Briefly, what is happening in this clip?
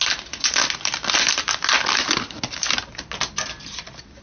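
Pokémon trading card booster pack being torn open by hand.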